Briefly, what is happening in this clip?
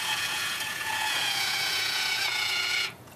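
Soda pouring from a solenoid valve into a glass, faint and steady.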